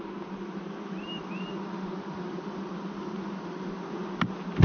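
Honeybees from an open hive humming steadily, a low even drone. Two sharp knocks near the end, the second the loudest.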